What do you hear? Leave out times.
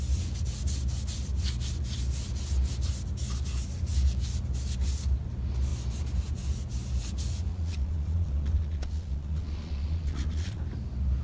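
A rag rubbing linseed oil into a wooden mallet head.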